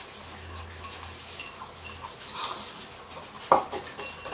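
Chopsticks clicking and scraping against small ceramic rice bowls while noodles are eaten, with short high pings from the bowls and one louder knock about three and a half seconds in.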